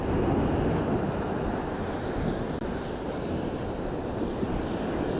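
Ocean surf breaking and washing up a sand beach, a steady noise, with wind blowing on the microphone.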